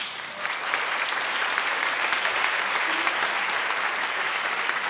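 Audience clapping. It starts right after a pause and swells over the first second, then holds steady and eases slightly near the end.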